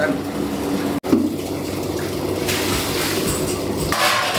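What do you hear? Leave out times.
Water running from a tap into a sink while large aluminium pots are handled and knocked about, with a steady hum underneath.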